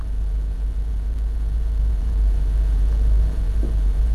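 Steady low electrical hum in the recording, with no other clear sound.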